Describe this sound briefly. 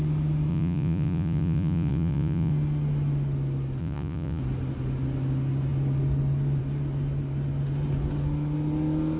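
Honda Prelude's swapped G23 four-cylinder engine heard from inside the cabin, pulling along at a steady drone.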